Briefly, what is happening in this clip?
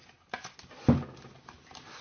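A cardboard candle gift box being opened and handled on a table: a few sharp knocks and thumps.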